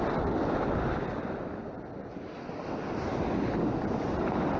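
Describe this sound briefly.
Rough sea surf breaking and washing over a rocky shore.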